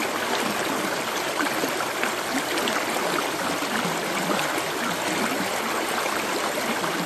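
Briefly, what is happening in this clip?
Running water: a steady, even rush like a stream flowing.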